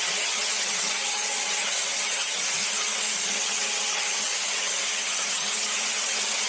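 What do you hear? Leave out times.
Router on a CNC Mogul machine running at full speed, its bit cutting into cedar fence board at a feed of 100 inches per minute: a loud, steady whine and hiss that does not change.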